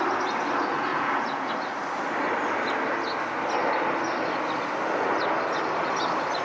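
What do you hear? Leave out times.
Steady, distant roar of a Boeing 737 MAX 8's CFM LEAP-1B turbofan engines on approach with gear down, slowly growing louder as it comes overhead, with birds chirping throughout.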